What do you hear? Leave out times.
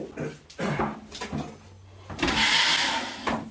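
Steel drywall finishing knife scraping topping compound across a plasterboard ceiling in long, continuous strokes while the finish coat is spread. Before that there are a few short scrapes and taps of the knife on the hawk as compound is loaded.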